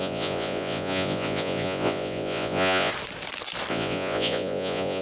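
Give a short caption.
Crinkling and rustling handling noises with scattered small clicks, over a faint steady hum.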